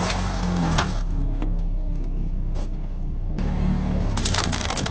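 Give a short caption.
Car tyre rolling slowly over packets of instant noodles.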